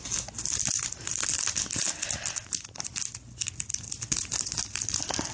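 Clear plastic packaging bag crinkling in the hands as it is handled and opened, a dense run of irregular crackles.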